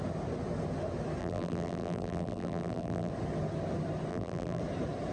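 Montreal Metro train running on its rubber tyres: a loud, steady low rumble with a constant hum under it.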